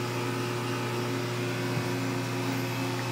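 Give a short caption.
A steady low hum with several steady tones above it, broken only by a couple of faint clicks.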